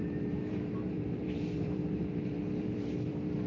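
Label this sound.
motor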